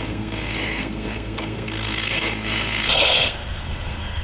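Irregular scraping and rustling from a turning tool being handled at a wood lathe's tool rest, over a steady low hum. Two light clicks come near the end.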